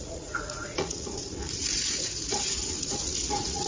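Oatmeal-and-egg pancake batter frying in oil in a nonstick pan: a steady sizzle with fine crackles, growing louder about halfway, and one light knock about a second in.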